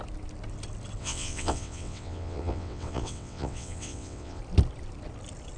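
Handling noises of a small fish being unhooked in a kayak: light clicks and rattles of a lure's treble hooks, with one sharp knock against the hull a little before the end, over a low steady rumble.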